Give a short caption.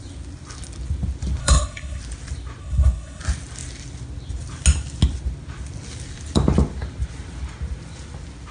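Metal wire potato masher mashing boiled potatoes in a glass bowl: soft squashing with irregular sharp clinks of the masher against the glass.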